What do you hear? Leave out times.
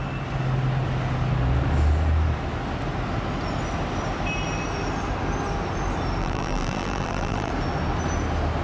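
Steady city street traffic: car and bus engines running and tyres on a wet road, a continuous haze of noise with a shifting low engine hum.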